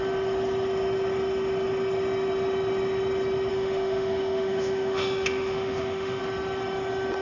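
Steady hum of a powered-up Daewoo Puma 150G CNC gang lathe and its chip conveyor, one even tone throughout, with a fainter higher tone joining about five seconds in and a single sharp click just after.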